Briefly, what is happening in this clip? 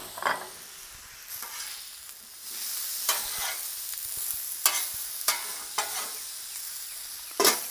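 Potato hash sizzling on a Blackstone flat-top griddle while two metal spatulas scrape and clack against the griddle plate at irregular moments as the food is turned and tossed.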